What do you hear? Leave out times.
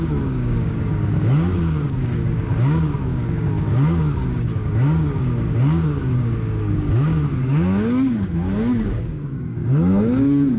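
Two-stroke mountain snowmobile engine revved up and down in quick repeated throttle bursts while riding in deep powder.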